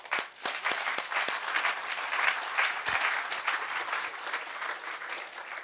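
Audience applauding. It starts suddenly with a few sharp claps, fills out into steady applause and thins out near the end.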